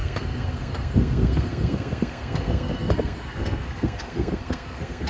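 Heavy construction machinery running with a steady low rumble, broken by uneven low thumps, with faint regular ticking above it.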